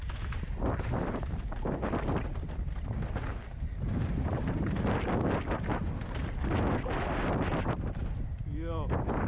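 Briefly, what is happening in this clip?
Wind buffeting a helmet-mounted action camera's microphone as a mountain bike descends a dirt trail at speed, with tyre noise and frequent knocks and rattles from the bike over bumps.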